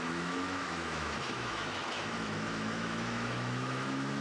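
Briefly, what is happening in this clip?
Honda Civic four-cylinder engine being revved: several quick rises and falls in pitch.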